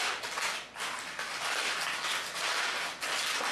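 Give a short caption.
A crumpled sheet of paper being unfolded and smoothed out by hand: a run of irregular crinkles and rustles.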